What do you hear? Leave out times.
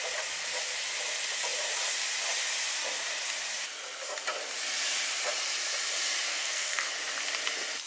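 Whole chicken sizzling on a wire grill over hot charcoal, a steady hiss of cooking fat and marinade.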